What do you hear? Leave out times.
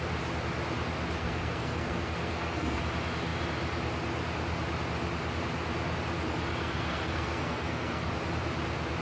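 Steady low hum with hiss, unchanging throughout.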